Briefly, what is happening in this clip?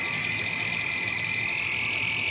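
Eerie ambient drone passage in a metal track.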